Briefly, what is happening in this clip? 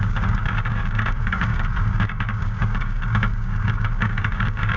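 A Luscombe light aircraft's piston engine and propeller running steadily, heard close to the propeller.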